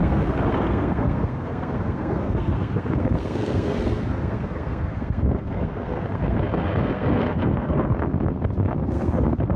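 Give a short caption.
Wind buffeting the microphone outdoors on a city street, in two long loud stretches.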